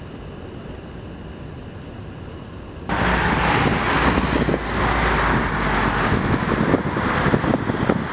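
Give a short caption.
Motor boat engine running with a low, steady rumble.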